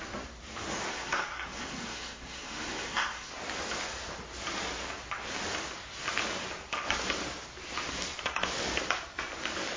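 Cotton muslin bedding rustling and swishing as it is handled and smoothed, in a run of irregular soft swishes with a sharper one near the end.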